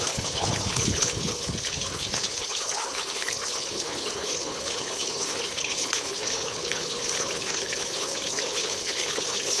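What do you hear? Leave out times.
Fish steaks frying in hot oil in a metal wok: a steady sizzle.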